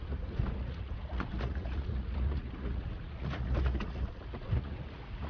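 Wind rumbling on the microphone, with choppy water slapping and splashing against the side of a pirogue's hull in rough seas, in irregular knocks.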